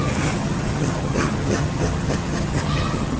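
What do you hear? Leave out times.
Tailor's chalk scratching across fabric in repeated short strokes, faint, as a curved cutting line is drawn.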